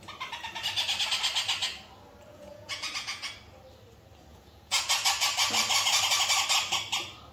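Ringneck parakeet chick giving rapid, pulsing begging calls, about nine a second, in three bouts, the longest and loudest near the end: a hungry chick begging while being hand-fed with a syringe.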